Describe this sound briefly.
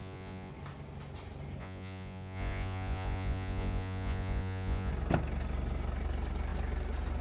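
A cat meowing from inside a plastic pet carrier.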